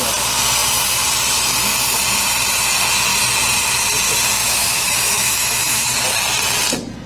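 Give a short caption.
MIG welding arc running as a steady crackling hiss, in three runs.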